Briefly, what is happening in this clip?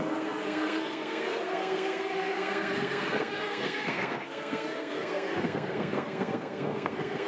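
Racing motorcycles passing at speed, several engines overlapping, their high-revving note rising and falling as they go through the corner.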